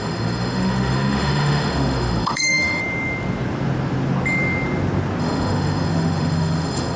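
A small bell struck once, giving a single high, clear ring that lasts about a second. A fainter ring at the same pitch follows about two seconds later, over a low steady hum.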